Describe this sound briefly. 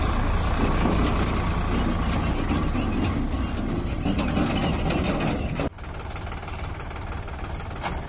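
Sonalika DI 47 RX tractor's 50 HP three-cylinder diesel engine running as the tractor approaches, growing louder.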